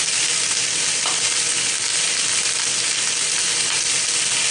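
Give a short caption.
Steaks and chopped garlic sizzling steadily in a hot skillet, with a few faint clicks of a spatula stirring the garlic.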